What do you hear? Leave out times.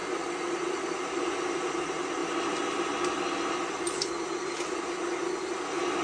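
Radio-controlled model semi-truck and bulldozer running: a steady mechanical drone from their motors and gearing as the truck pulls on a chain hitched to the dozer.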